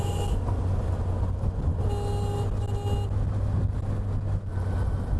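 Steady engine and road rumble heard from inside a moving Maruti Gypsy jeep, with short horn beeps: one at the start and two more a little past two seconds in.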